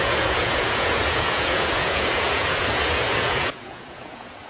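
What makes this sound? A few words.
ambient noise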